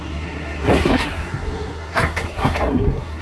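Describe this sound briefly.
A farm loader's engine running steadily.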